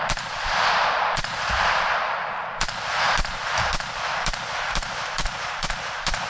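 A .308 PSA AR-10 semi-automatic rifle fitted with a short, simple muzzle brake, firing about a dozen shots. Each sharp report is followed by a long echo. The first few shots come more than a second apart, then the pace quickens to about two a second.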